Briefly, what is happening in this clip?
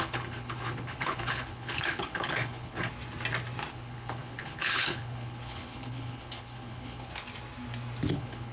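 A stack of plastic cards being handled in and out of a plastic card-dispenser hopper: scattered light clicks, taps and rubs.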